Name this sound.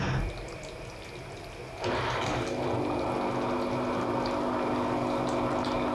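spoon and pot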